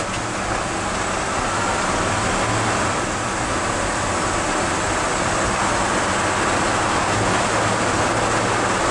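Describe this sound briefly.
A 1979 Ford F-250 pickup heard from inside the cab as it pulls away and speeds up.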